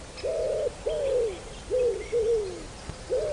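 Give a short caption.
Common wood pigeon singing.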